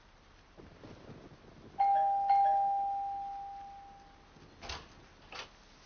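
Doorbell chime: two notes, ding-dong, about one and a half seconds in, ringing out for about two seconds. Two short clicks follow near the end.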